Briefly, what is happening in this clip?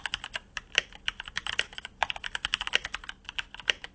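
Typing on a stock Keychron K4 mechanical keyboard with Gateron Brown tactile switches, a plastic case and lubed stabilisers.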